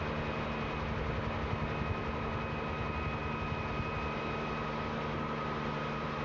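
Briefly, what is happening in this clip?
Steady drone of a tour helicopter's engine and rotors heard from inside the cabin, with a few steady hum tones over a rushing noise.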